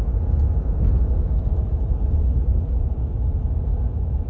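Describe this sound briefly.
Inside a moving bus: a steady low rumble of engine and road noise.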